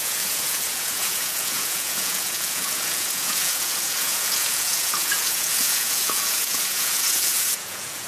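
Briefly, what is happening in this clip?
Chopped tomatoes and peppers sizzling on a hot iron sadj griddle, a steady hiss with a few light spatula scrapes.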